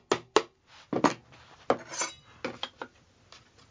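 Mallet tapping the wooden corners of a canvas stretcher frame: a quick run of light, irregularly spaced knocks. The taps fine-adjust the corner joints to bring the frame square.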